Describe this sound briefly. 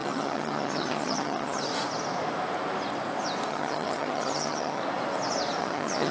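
A flock of pied wagtails gathering at a roost tree, keeping up many short, sharp calls throughout, over a steady hum of city traffic.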